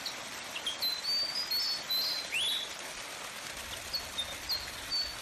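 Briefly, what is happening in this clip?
Sunda pied fantail calling.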